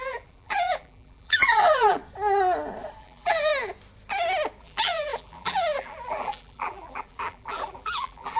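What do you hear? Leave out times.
Very young Staffordshire bull terrier puppy crying.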